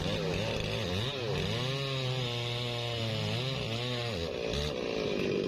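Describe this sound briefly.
Stihl MS440 two-stroke chainsaw running and cutting through a felled durian trunk.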